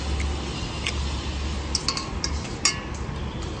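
Stainless steel serving tongs clinking against a stainless steel bowl of raw fish pieces: several light metallic clinks, each with a short ring, the loudest near the end, over a steady low rumble.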